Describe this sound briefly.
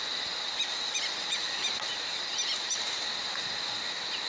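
Outdoor bush ambience: a steady high-pitched insect drone throughout.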